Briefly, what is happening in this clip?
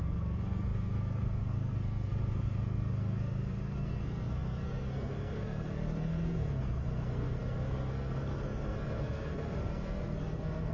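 Motorcycle engine running at road speed as heard from a camera mounted on the bike, its pitch rising and falling a few times with the throttle over road and wind noise.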